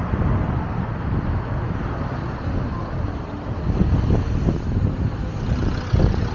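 City street traffic noise heard from a moving bicycle: a continuous low rumble of passing cars and road noise with irregular bumps. A faint whine falls slightly in pitch over the last couple of seconds.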